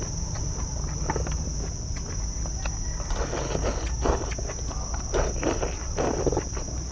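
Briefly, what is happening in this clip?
Insects chirring in one steady high-pitched drone, with slurping of noodles and scattered clicks of chopsticks and spoons against steel bowls.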